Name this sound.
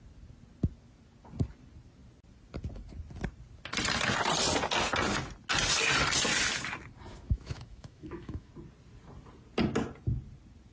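paper leaflet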